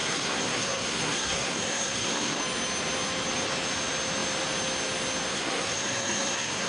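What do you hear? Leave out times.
Handmade turbojet engine, with a 135 mm compressor and titanium turbine wheel, running at a constant speed.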